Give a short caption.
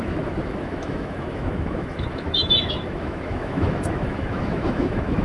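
Motorcycle on the move: steady engine and road noise.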